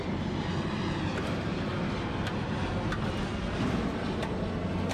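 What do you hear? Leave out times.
Steady low engine rumble of heavy yard machinery, with scattered metal clanks and knocks.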